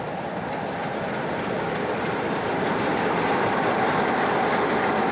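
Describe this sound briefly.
Steam-hauled passenger train passing close by: a rumble builds and holds.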